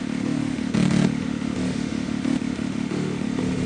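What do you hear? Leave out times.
Audio signal played through a one-transistor DIY resonant low-pass filter, coming out as a steady, bass-heavy low drone with scattered clicks while the filter's knob is turned.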